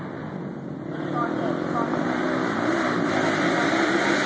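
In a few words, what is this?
dirt bike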